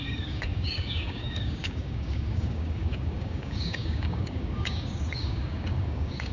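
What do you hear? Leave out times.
Scattered small metal clicks and ticks from an Allen key turning a shoulder screw into a metal side-stand bracket.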